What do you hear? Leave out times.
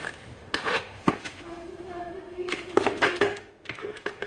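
Repeated clinks and knocks of a plastic blender jug and a metal spoon against a bowl, as cake batter is poured out of the jug and scraped from it.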